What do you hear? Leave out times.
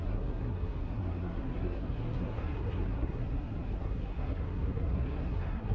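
Steady, loud noise of a skydiving jump plane in flight with its door open: the propeller engine's low drone mixed with slipstream rushing past the open doorway.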